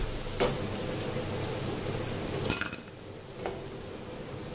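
Hot oil sizzling in a pan as deep-fried potato pakoras are lifted out with a perforated metal skimmer, with a few sharp metal clinks of the skimmer against the pan and bowl. The sizzle drops lower about two and a half seconds in.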